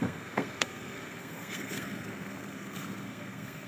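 Perodua Bezza 1.0's three-cylinder engine idling steadily, with a few sharp clicks and knocks in the first second and another near two seconds.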